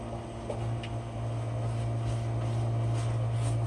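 Steady low hum, with a couple of faint ticks about a second in.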